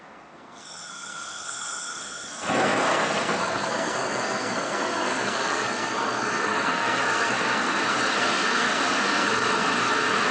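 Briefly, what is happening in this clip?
Hand-held butane cartridge gas torch.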